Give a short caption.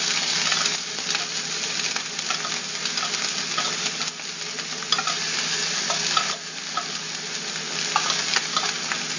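Canned tuna sizzling in hot canola oil in a cast iron skillet at searing heat.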